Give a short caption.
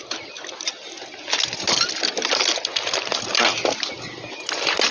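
Irregular clicks, knocks and rustling from a handheld phone being moved and handled close to its microphone.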